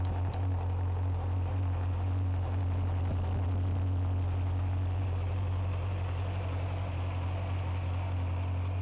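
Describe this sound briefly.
Kawasaki GPX600R's inline-four engine idling steadily from cold, started without the choke.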